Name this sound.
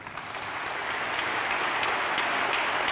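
applause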